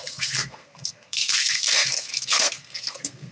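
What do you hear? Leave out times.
Plastic wrap and trading-card pack wrappers crinkling and tearing as a hobby box is opened and its packs pulled out and ripped open.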